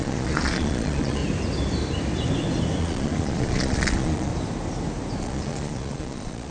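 Outdoor ambience: a steady low rumble with a few short, high chirps scattered through it, growing slightly quieter near the end.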